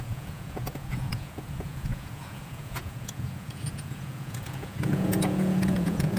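Scattered sharp metal clicks of a spark plug socket wrench working on a car engine. Under them runs the steady hum of another motor vehicle's engine, which becomes louder about five seconds in.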